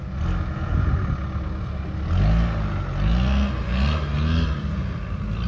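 Land Rover Defender 300Tdi's 2.5-litre four-cylinder turbodiesel engine working under load as the pickup crawls over rough off-road ground. Its revs rise and fall in several surges from about two seconds in.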